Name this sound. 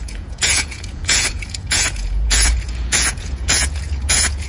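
spray can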